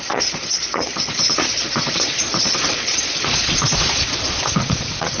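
Raw ground turkey sizzling in a hot, oiled frying pan while two wooden spatulas break it apart, with a scattering of sharp knocks and scrapes of the spatulas against the pan over the steady hiss.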